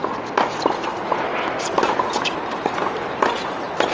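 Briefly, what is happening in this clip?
Irregular sharp knocks of tennis balls being struck and bouncing on outdoor tennis courts, some louder and nearer, over a steady outdoor background.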